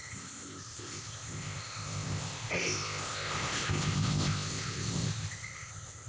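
A vehicle going past: its engine and road noise grow louder to a peak a little past the middle, then fade.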